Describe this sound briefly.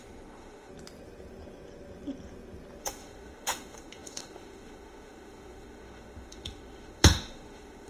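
A metal fork twirling spaghetti and clinking against a plate a few times.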